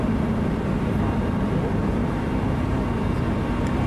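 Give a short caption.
Steady low rumble of wind on the microphone on the open deck of a cruise ship under way.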